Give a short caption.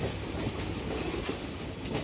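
Wheels of a passenger express train running at speed, heard from an open coach door: a steady rumble with clickety-clack as the wheels strike rail joints.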